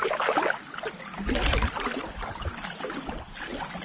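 Kayak paddles dipping and pulling through calm river water, with water trickling off the blades. Two louder swishes, one near the start and one about one and a half seconds in.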